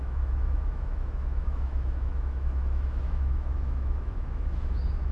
small pond, Shoseien garden, Kyoto - rain